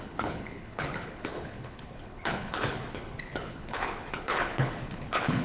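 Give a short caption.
Badminton rackets striking a shuttlecock in a fast doubles rally.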